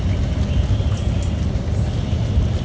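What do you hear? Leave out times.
Heavy rain falling steadily.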